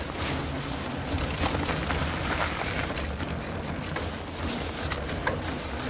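Wind buffeting the microphone and tyres rolling fast over a wet dirt forest trail, with scattered knocks and rattles from the bumps.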